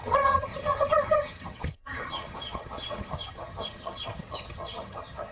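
Small animals calling: a few short rising calls in the first second or two, then, after a brief break, an even run of high, falling peeps, about three a second.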